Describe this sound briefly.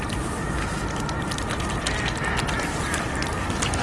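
Mute swans and mallards dabbling at floating pellets on the pond surface: small splashes and clicks of bills at the water.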